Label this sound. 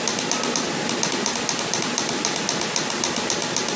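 ticking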